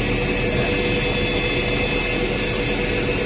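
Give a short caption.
Helicopter cabin noise: a steady engine whine over the drone of the rotor, heard from inside the cabin.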